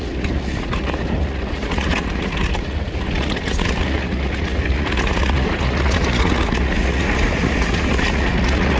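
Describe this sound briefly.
Wind buffeting the microphone over the rumble of Trek Farley 7 fat-bike tyres rolling over the trail, with many small rattles and knocks.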